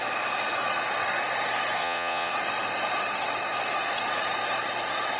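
Cheap Wagner heat gun on its low setting, its fan blowing steadily with a faint steady whine, as it heats shrink wrap on an 18650 lithium-ion cell.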